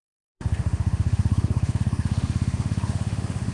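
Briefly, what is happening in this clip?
A small engine running with a rapid, even beat.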